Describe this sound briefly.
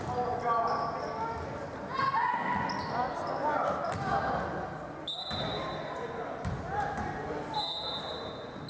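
Basketball bouncing and players' feet on a hardwood gym floor during a game, with voices shouting and calling out, all echoing in a large hall.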